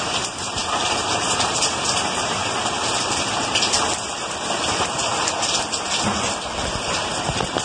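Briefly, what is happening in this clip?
Heavy rain falling steadily in a thunderstorm.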